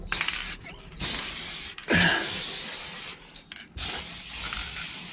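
Aerosol rattle can of paint spraying in several bursts of hiss with short gaps between them, the can all but empty and running out. A knock about one and a half seconds in.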